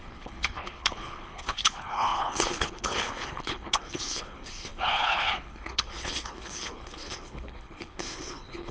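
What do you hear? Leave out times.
A person chewing a hot mouthful of food close to the microphone, with many small wet mouth clicks and smacks.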